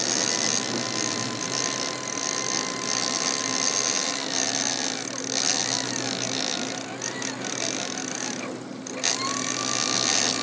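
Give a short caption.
Big-game trolling reel's drag whining in a wavering tone as a hooked wahoo pulls line against the bent rod. Underneath, the boat's engines hum steadily with a rush of wind and water.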